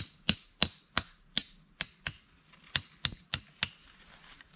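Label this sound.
knife chopping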